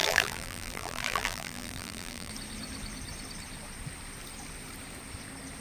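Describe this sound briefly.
Water splashing as a man wades in a shallow river working a cast net.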